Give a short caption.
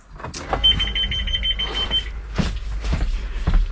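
School bus dashboard warning beeper.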